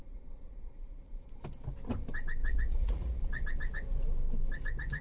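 Low rumble of the vehicle's engine and tyres, louder in the middle as an oncoming car passes. From about two seconds in, a bird calls a quick run of four short notes, three times at roughly one-second intervals.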